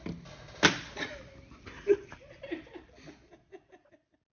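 A single sharp knock about a second in, then a woman laughing in short rapid bursts that fade away.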